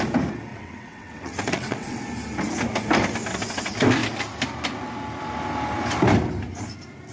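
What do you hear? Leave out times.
Peterbilt 320 automated side-loader garbage truck with a natural-gas engine running, its hydraulic arm whining as it grips, lifts and dumps wheeled trash carts. Repeated bangs and thuds come as the carts knock against the hopper and are set back down on the street.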